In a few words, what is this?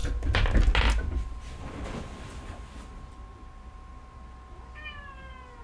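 cat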